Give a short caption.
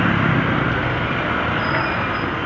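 Street traffic of motor scooters, motorcycles and motorcycle tricycles riding past, a steady mixed engine and road noise with no single loud event.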